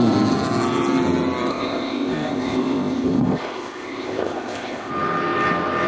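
Several giant-scale radio-controlled warbird models flying past together, their propeller engines droning at different pitches. One plane's note bends in pitch as it passes close at the start. The sound gets somewhat quieter about halfway through.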